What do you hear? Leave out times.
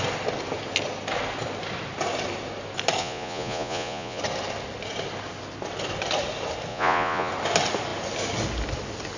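Wooden chess pieces set down on a wooden board and a chess clock's buttons pressed during a blitz game.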